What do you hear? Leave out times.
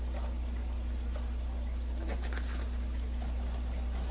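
Root barrier cloth rustling as it is handled and tucked down into a plastic barrel.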